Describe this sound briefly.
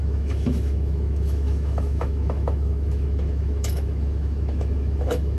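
Scattered sharp clicks and taps of a small screwdriver and tiny screws against a MacBook Pro's aluminium bottom case as the case screws are removed. About a dozen separate ticks come at irregular gaps.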